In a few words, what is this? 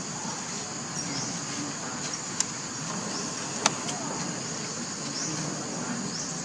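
insects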